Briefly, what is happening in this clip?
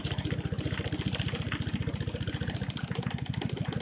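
A small tour boat's engine running steadily, heard from aboard the moving boat, with a fast, even chugging pulse.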